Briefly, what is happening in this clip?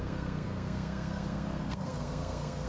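Gas pressure washer's small Honda engine running steadily.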